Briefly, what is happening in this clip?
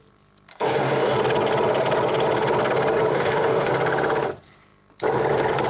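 Craftsman 22-inch scroll saw running with its blade cutting through a thin wooden workpiece: a steady mechanical drone.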